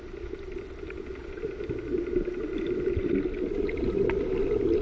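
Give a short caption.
Muffled underwater noise picked up through an action camera's waterproof housing.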